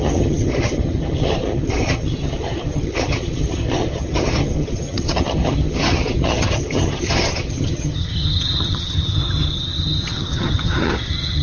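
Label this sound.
insects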